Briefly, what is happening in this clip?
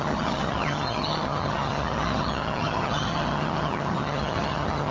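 Scattered faint bird chirps and short downward-sweeping calls over steady background noise.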